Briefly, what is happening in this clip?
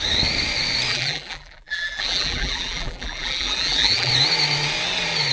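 Onboard sound of an HPI E-Firestorm Flux brushless electric RC truck driving on pavement. The motor and drivetrain whine rises and falls with throttle over rough tyre-and-chassis rattle noise, and the sound drops away briefly several times.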